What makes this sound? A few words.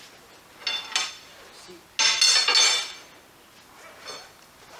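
vehicle suspension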